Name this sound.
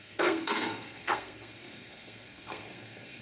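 spoon stirring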